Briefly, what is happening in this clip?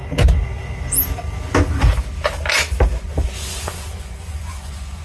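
The countertop lid of a top-loading freezer being handled.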